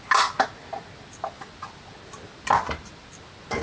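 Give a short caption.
Handling and assembly noises from a Cerberus Guinard SIR-24-FC fire-alarm sounder's casing and back box: irregular clicks, taps and knocks as the parts and wires are fitted together against a wooden table. The siren itself is not sounding.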